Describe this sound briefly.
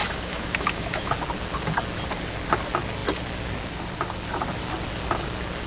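Steady low rumble aboard a small fishing boat at sea, with scattered small knocks, taps and splashes as a handline is worked.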